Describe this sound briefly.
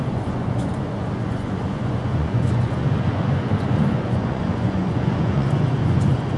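Steady low outdoor background rumble, with a hum that wavers in pitch in places and a few faint ticks.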